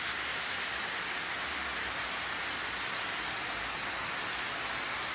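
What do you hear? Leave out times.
Steady rain falling on leaves and a wet road, a continuous hiss.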